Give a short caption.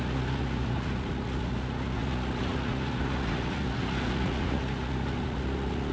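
Outboard motor on an inflatable dinghy running steadily under way, with a low hum, water rushing and splashing along the hull and wind on the microphone.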